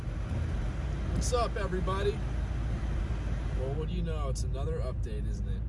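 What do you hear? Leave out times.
A car driving on a wet, snowy road, heard from inside the car.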